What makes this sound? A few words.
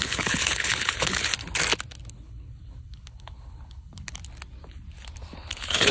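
crinkling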